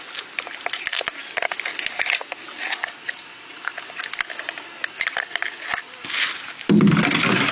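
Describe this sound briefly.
Green coconut husks being handled and split with a knife: a string of sharp cracks and knocks.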